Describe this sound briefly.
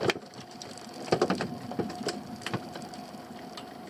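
Irregular knocks and taps of fishing tackle and fish being handled aboard a small open boat.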